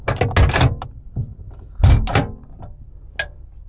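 Heritage steel keypad safe's door handle and bolt mechanism being worked: light clicks as the handle is turned, then a loud metal thunk about two seconds in, a second knock right after, and a last click near the end.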